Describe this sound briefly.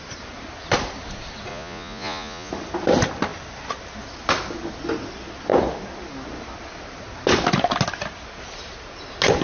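Axe blows splitting firewood: sharp wooden chops and cracks as the blade bites into the logs and they split.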